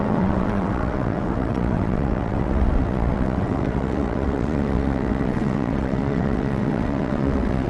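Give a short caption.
Steady city background hum of the kind traffic makes heard from a side lane.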